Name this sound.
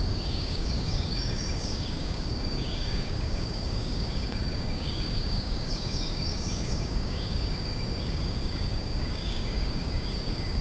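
insects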